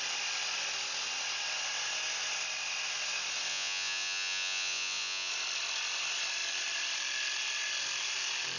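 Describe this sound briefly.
Electric jigsaw with a wood-cutting blade sawing through carbon fibre sheet, a steady loud rasping cut.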